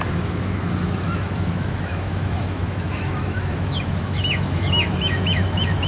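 Diesel locomotive engine droning as the train approaches, slowly growing louder. Over it, birds call, with a quick run of six chirps about four and a half seconds in.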